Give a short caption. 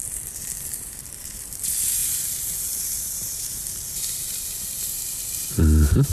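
Pizza crust frying in a cast iron skillet over a campfire, sizzling steadily while sauce is spread over it with a spoon.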